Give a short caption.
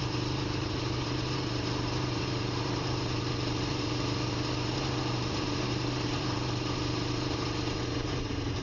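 Aprilia Tuono V4 1100 RR's 65° V4 engine, heard from the rider's seat, running at steady revs.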